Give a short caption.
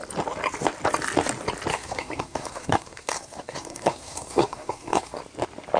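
Close-miked biting and chewing of a crispy fried chicken drumstick: repeated sharp crunches of the battered skin.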